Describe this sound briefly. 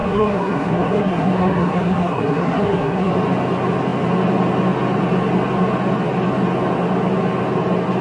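Steady drone of a driving simulator's simulated car engine and road noise, played through speakers into a small room, as the car is driven at an even speed.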